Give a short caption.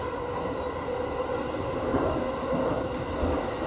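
Interior running noise of a JR East E233 series electric train at speed: rumble of wheels on rail under a steady motor whine.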